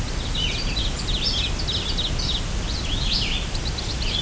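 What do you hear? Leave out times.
Birds chirping and trilling continuously in many short calls over a steady low outdoor rumble.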